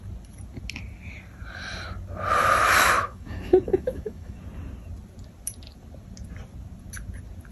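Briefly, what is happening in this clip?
Small plastic toy pieces being fiddled with, giving faint scattered clicks.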